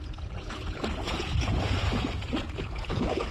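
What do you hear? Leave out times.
Hooked striped bass thrashing and splashing at the water's surface.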